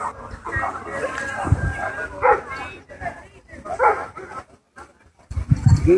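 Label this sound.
dog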